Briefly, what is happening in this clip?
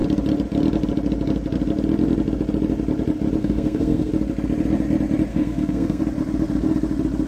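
Honda CBR600F2's inline-four engine idling steadily through a homemade stainless steel exhaust muffler. Late on, one quick blip of the throttle makes the note rise and fall back to idle.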